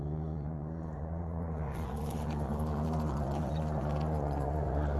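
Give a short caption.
Helicopter flying overhead, a steady droning hum that grows gradually louder as it approaches.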